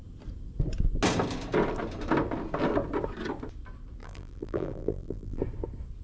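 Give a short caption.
Workshop handling noise: a couple of dull knocks.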